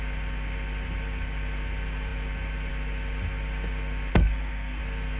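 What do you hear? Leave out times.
Steady electrical mains hum with a buzzy set of overtones running under the recording.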